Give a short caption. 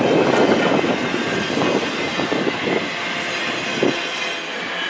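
Double-stack intermodal container cars rolling past: a steady rattle of wheels and cars with a thin, high wheel squeal.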